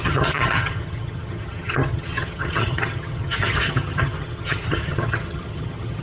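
Paper pages of a thick textbook being turned and smoothed flat by hand, with crisp rustles and crinkles. A single sharp knock comes about two seconds in, and softer rustling follows.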